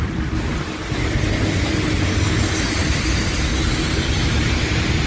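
Road traffic on a wet street: a steady low rumble with tyre hiss from passing cars.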